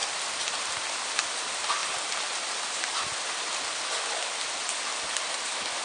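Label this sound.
rain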